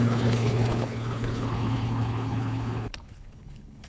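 Boat motor running with a steady low hum that cuts off abruptly about three seconds in.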